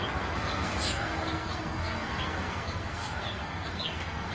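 Small birds chirping: short, high, downward-sliding chirps that come more often toward the end, over a steady low hum.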